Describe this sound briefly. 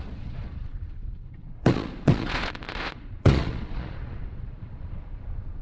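Aerial fireworks going off.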